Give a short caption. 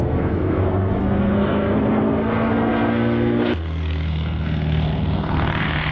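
Aerobatic biplane's propeller engine running hard through manoeuvres, its note falling and rising as the plane swoops and turns.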